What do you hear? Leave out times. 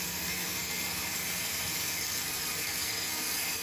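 Bandsaw running and cutting a slow curve through a wooden block fed by hand: a steady, even sawing hiss over the machine's constant hum.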